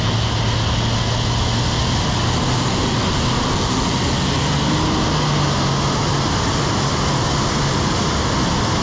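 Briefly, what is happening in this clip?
Aerobatic biplane's piston engine and propeller running at a steady pitch, heard from the wing with loud wind rush.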